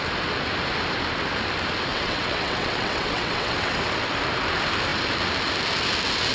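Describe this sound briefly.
Aerojet Rocketdyne RS-25 liquid-hydrogen/liquid-oxygen rocket engine firing steadily during a ground hot-fire test: a constant loud rushing noise with slight swells in level.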